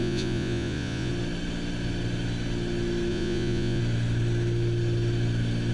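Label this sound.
airplane engine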